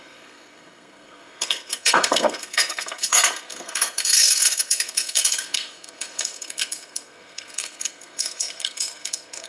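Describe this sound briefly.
Glass spice jar of nutmeg being opened and handled.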